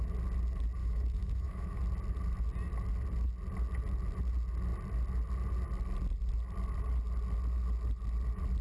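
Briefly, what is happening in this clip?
Wind rumble on a handlebar-mounted GoPro's microphone while cycling on a paved path, mixed with tyre-on-asphalt noise, with a steady whine underneath.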